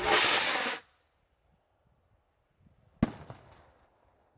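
Firework rocket fired from a homemade drain-pipe launcher: a loud rushing whoosh that cuts off sharply about a second in, then, after a near-silent pause, a single sharp bang a little past three seconds and a quick burst of crackling bangs near the end.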